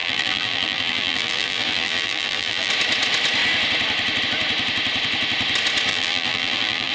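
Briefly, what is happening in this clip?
Many machine guns firing at once in long automatic strings, the rapid shots blurring into one continuous, loud stream of gunfire that saturates the action camera's microphone.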